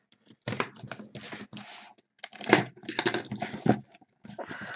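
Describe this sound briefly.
Packaging being handled and torn: irregular tearing, crinkling and rustling of paper and cardboard, with scattered knocks and scrapes.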